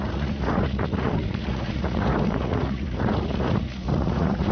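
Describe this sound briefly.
Wind buffeting the microphone of a bicycle-mounted camera while riding, a low rumbling noise that surges and dips unevenly.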